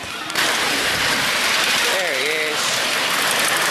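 A miniature steam locomotive venting a loud, steady hiss of steam, starting suddenly under half a second in.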